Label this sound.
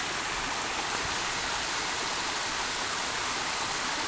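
water runoff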